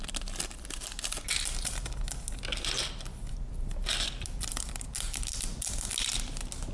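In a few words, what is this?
plastic bag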